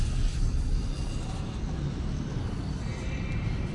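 Outdoor city ambience: a low, uneven rumble, louder in the first second and easing after, with a faint higher tone a little past three seconds in.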